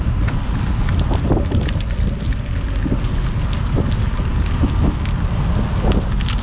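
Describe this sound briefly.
Wind rushing over a GoPro Hero 8's microphone while riding a bicycle: a steady low rumble with scattered light clicks.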